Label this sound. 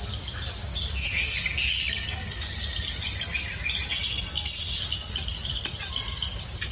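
birds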